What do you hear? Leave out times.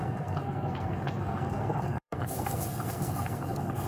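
Bean sprout soup boiling in a stainless steel pot: a steady bubbling and crackling.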